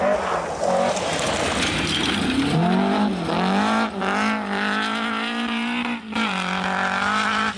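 A historic rally car's engine revving hard as it passes at speed on a gravel stage. The pitch climbs and falls back several times as the driver lifts off and changes gear, with a couple of sharp cracks near the start. The sound drops away suddenly near the end as the car goes out of view.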